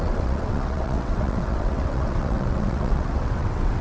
two trees, piramida - creaking with derby
creaking trees, moved by wind and accompanied with football derby sonic impression